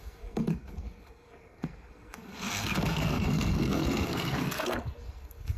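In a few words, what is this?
toy truck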